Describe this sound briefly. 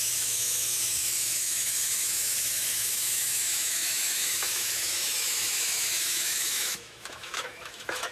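3M AccuSpray paint spray gun with a 1.4 head hissing steadily as compressed air atomizes topcoat paint for a light first coat. A few light knocks come first.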